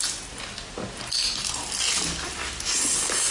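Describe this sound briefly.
Close-miked eating of a crisp pan-fried chive-and-egg pancake: the browned crust crackles as it is torn and bitten, with chewing and irregular small clicks and crunches.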